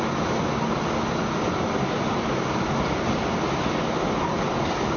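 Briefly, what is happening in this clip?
Steady running noise of an R46 subway train heard from inside the car, wheels on rails at speed, with a thin high-pitched whine over the first part.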